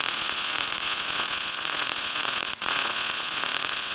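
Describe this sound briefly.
Short-circuit MIG welding arc running a fillet weld on 14-gauge sheet steel with .030 wire: a steady, dense crackle.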